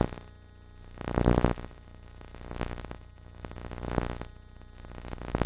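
Static-like hiss that swells and fades about every second and a half, with no speech or other clear sound.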